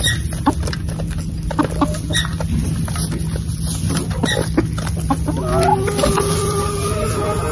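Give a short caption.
Chickens clucking as they peck at black soldier fly larvae.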